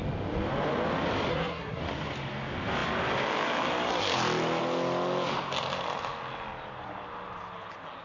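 Audi RS7's twin-turbo V8 with a decat Milltek straight-pipe exhaust accelerating hard. Its pitch climbs as it pulls through the revs twice, then it fades as the car drives off.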